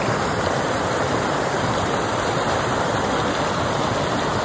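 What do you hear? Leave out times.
Mountain creek water rushing over rocks, a steady, even rush.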